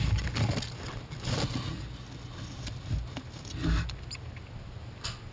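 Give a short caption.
Camera handling noise.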